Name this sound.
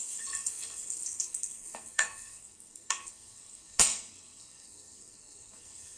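frying spices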